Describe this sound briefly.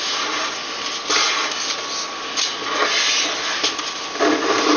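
A sheet of paper being folded and creased by hand on a tabletop: scattered crinkles and a couple of sharp taps.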